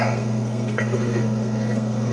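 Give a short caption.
A metal frying pan of melted candle wax handled with a few light ticks over a steady low hum.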